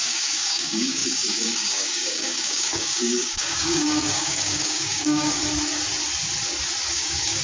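Jalebi batter frying in hot oil in a kadhai: a steady sizzle with fine crackling as fresh spirals of batter bubble in the oil.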